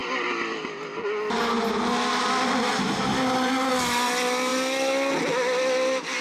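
Osella PA30 sports prototype's race engine at high revs climbing a hill-climb course, its pitch rising and dropping with gear changes and lifts. The sound jumps abruptly about one and a half seconds in, and there is a brief dip near the end.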